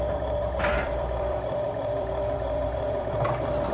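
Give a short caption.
Electric motors of radio-controlled toy excavators whining steadily as one excavator's arm lifts a tipped-over Huina excavator back onto its tracks, with the pitch shifting in short spells and scattered plastic clicks and knocks.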